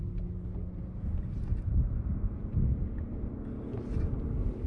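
Wind buffeting the microphone in uneven gusts of low rumble, with a faint steady hum underneath. A sharp click comes right at the end.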